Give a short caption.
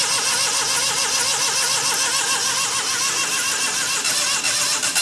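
Daihatsu Cuore's carburetted engine being started after a head gasket replacement.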